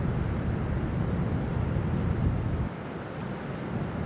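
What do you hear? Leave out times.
Wind buffeting the microphone over breaking surf on a beach, a steady rushing noise with a heavy low rumble.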